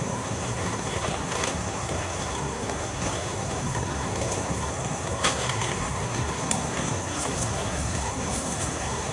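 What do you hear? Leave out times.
Steady rushing hiss of a gas stove burner under a pot of lentils simmering in water, with light bubbling.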